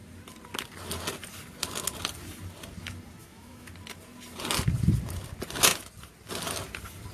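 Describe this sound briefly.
Hands rustling and pressing dry, fibrous potting media and roots around an adenium in a plastic pot.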